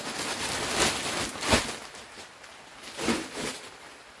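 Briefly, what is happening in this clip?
Soil pouring out of a 40-litre plastic bag onto a raised bed.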